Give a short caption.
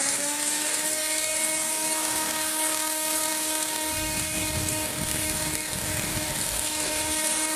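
Electric motor driving a K'NEX spinning-ride model.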